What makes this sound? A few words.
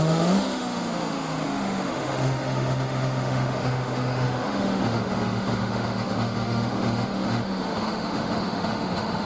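tractor engine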